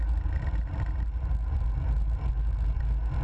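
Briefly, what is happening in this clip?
Wind buffeting a handlebar-mounted GoPro's microphone while riding a cyclocross bike, a heavy steady rumble over tyre and road noise.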